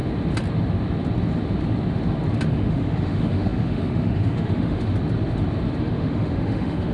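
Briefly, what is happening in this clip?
Airbus A320 cabin noise during the approach to landing: a loud, steady, deep rumble of engines and rushing air, heard from inside the cabin at a window seat.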